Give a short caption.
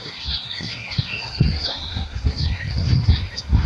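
Several songbirds chirping and whistling in a mix of short calls and gliding notes.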